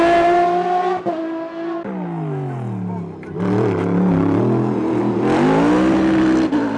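Racing car engines at full throttle: one car passes close at high revs, then a sports prototype slows into a hairpin, its engine pitch falling through downshifts, and accelerates out, the pitch climbing through the gears.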